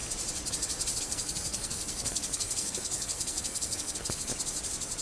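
Insect chirring: a steady, fast-pulsing high buzz, with a couple of faint ticks partway through.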